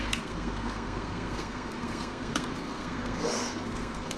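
Eating by hand: fingers mixing rice on a plate and chewing, heard as a few sharp clicks and a brief hiss about three and a half seconds in, over a steady background hum and hiss.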